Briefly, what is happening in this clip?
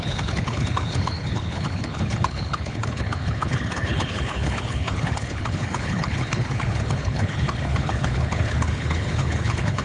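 Horse's hooves clip-clopping at a steady pace on a paved road as it pulls a tonga, a two-wheeled horse cart. Under the hoofbeats runs a steady low rumble.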